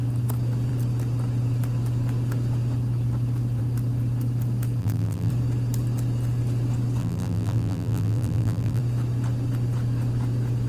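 A pet rabbit chewing cabbage leaf: faint, quick, crisp clicks of crunching, many a second, over a steady low hum.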